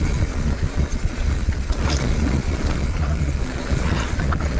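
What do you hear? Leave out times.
Wind buffeting the microphone during a fast mountain-bike descent, with tyres rumbling and the bike rattling over a rough dirt trail in many small knocks.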